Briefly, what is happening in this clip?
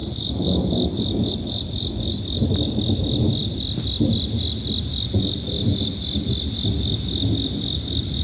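Chorus of crickets.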